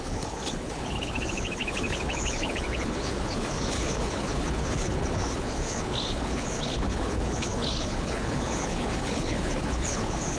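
Natural outdoor ambience: small birds chirping again and again over a steady background hiss, with a rapid, evenly pulsed trill from about a half to two and a half seconds in and a few sharp clicks.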